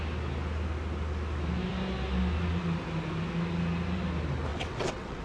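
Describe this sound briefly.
A low, engine-like hum that shifts in pitch.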